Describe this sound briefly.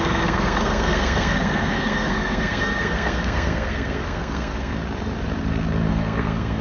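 Emergency rescue helicopter flying low overhead, its rotor blades chopping steadily.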